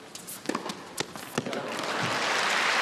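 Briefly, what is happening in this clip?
Tennis rally.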